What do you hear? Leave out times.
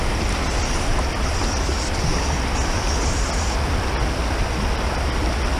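Rushing water of a river rapid, a steady hiss, with low wind rumble on the microphone.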